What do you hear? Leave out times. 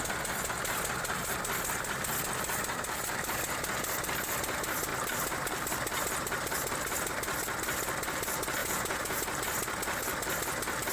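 Single-cylinder stationary diesel engine running steadily with an even, rapid beat of its firing strokes, belt-driving a borewell irrigation water pump.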